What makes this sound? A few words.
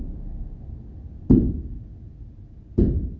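hammer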